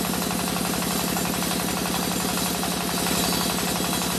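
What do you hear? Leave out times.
Sawmill saw running steadily with a low hum while its blade cuts lengthwise through a mahogany log.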